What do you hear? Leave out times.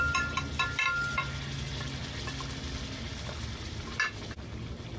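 Chicken frying in oil in a skillet, a steady sizzle.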